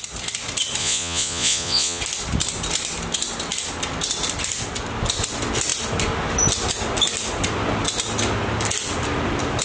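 A ratchet strap being cranked, its pawl clicking in quick, repeated strokes as it tensions a chain running through a pulley to hoist a heavy load.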